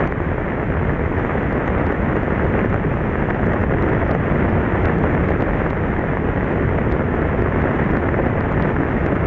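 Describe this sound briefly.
Wind rushing over the microphone of a camera on a motorcycle riding at speed in the rain on a wet road, a steady loud rumble.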